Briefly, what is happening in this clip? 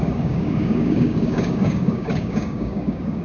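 SBB double-deck electric train, a Bombardier FV-Dosto, accelerating out of the station past the platform.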